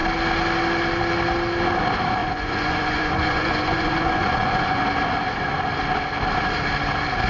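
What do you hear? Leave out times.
Motorcycle engine running at cruising speed under heavy wind and road noise. Its pitch drifts slowly.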